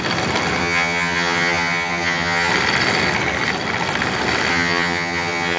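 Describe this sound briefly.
Steel knife blade being ground on a belt grinder's abrasive belt to put a distal taper on it: a loud, steady grinding with three brief breaks.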